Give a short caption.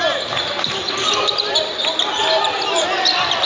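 Live basketball gym sound on a hardwood court: a ball dribbling, sharp thuds and sneakers squeaking. Players and spectators call out over it, echoing in a large hall.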